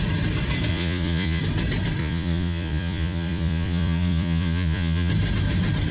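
Steady low rumble of a freight train's covered hopper cars rolling past a grade crossing, heard from inside a car waiting at the gates.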